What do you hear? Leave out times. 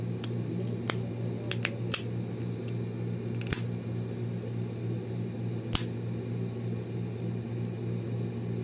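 Steady hum in the background.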